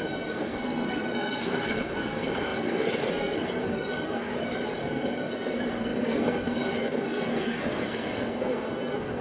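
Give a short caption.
Class 73 electro-diesel locomotives running slowly past on a curved track, a steady loud mechanical drone with a constant hum throughout.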